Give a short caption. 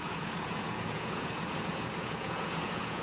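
Small dump truck's engine running steadily while its bed tips a load of dirt.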